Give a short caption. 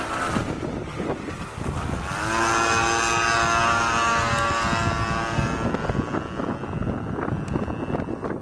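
Glow engine of a radio-controlled model airplane, an OS Max 120, running at high throttle in flight.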